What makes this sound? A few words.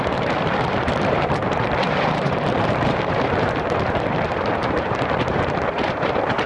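wind noise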